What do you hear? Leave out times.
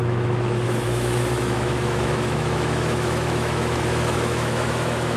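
Lakewood S-223 box fan with a Westinghouse motor running, a steady rush of air from its plastic blades over a strong, steady motor hum.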